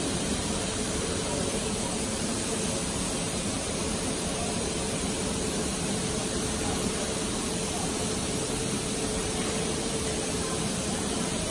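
Carpet overlock and conveying line running: a steady, dense machine noise without distinct knocks or pauses.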